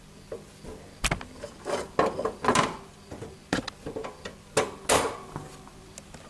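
Irregular sharp clicks and knocks, a dozen or so, the loudest about four and a half seconds in, over a faint steady hum.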